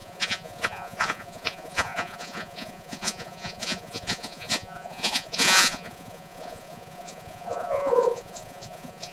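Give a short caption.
Cat claws and paws clicking and scratching irregularly as a kitten scrabbles at the pen wall.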